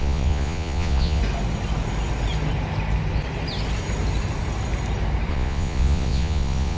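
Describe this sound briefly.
Birds chirping now and then in short high calls over a low steady rumble.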